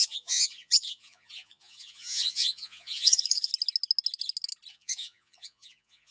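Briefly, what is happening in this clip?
Peach-faced lovebirds chirping and squeaking in short, high bursts.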